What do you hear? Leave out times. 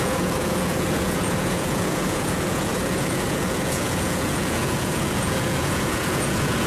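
Engine of a small tracked crawler rice carrier running steadily as it drives along loaded with sacks of rice, with a constant hum held through the noise.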